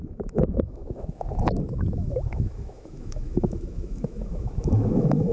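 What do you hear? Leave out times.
Muffled water sloshing and bubbling picked up by a camera held underwater in the sea, coming in irregular swells of low rumbling.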